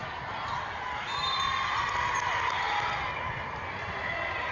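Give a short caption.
Indoor volleyball rally in a large gym: the ball is struck a few times and players and spectators call out over a steady crowd murmur.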